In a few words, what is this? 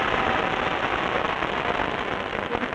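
crowd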